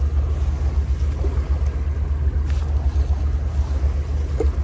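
Steady rush of shallow creek water, under a low wind rumble on the phone's microphone.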